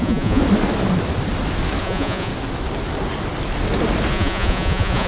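Sandstorm wind blowing in a steady rush, with a few low swells of gusts.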